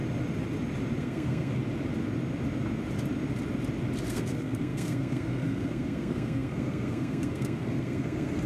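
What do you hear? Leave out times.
Steady cabin noise inside a Boeing 737-800 airliner during descent: a constant low rumble of airflow and its CFM56 jet engines, with a faint steady high whine.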